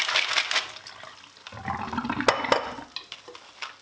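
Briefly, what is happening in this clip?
Soaked beans rattling and shifting in a plastic colander as they are shaken and stirred by hand over a stainless steel sink, with some water, in a few bursts.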